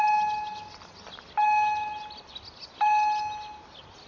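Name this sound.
crossing bell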